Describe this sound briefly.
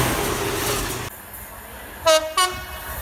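Diesel locomotives passing through stations, sounding several short horn blasts among the rumble of their engines and wheels.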